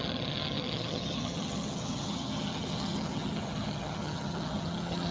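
Racing go-kart engines running steadily at a loud, even level.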